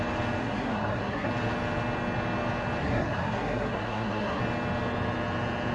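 Steady electrical hum with a light hiss, even throughout.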